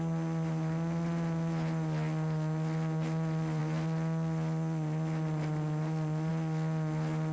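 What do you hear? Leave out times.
Four A2212 1000Kv brushless motors spinning 1045 propellers on a quadcopter, heard from a camera fixed directly to the frame: a loud, steady whine.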